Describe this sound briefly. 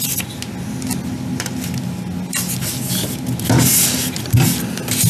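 Paper tabs being handled and a glue stick rubbed across paper on a file folder, scratchy and soft.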